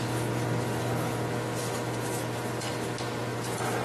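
Hex key turning small socket-head cap screws in an aluminium hub mount, tightening them down: faint metal scraping with a couple of light ticks about three seconds in.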